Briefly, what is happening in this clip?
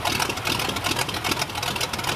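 1918 Curtiss OX-5 liquid-cooled V8 aircraft engine running steadily on a test stand, turning its fixed-pitch wooden propeller.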